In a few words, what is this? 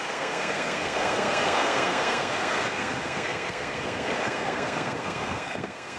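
wind and waves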